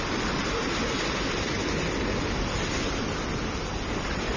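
Sea waves breaking and washing over shoreline rocks: a steady rush of surf.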